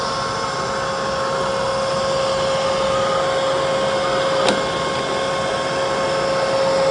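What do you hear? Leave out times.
Neato robot vacuum running on carpet: a steady motor whine with a strong single tone over the hiss of its suction.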